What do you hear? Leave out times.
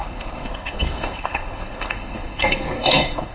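Cutlery clinking against a dish.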